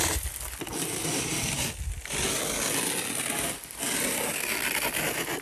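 A fingertip scraping through a thin layer of snow on a car's rear window, in several strokes with short pauses between them.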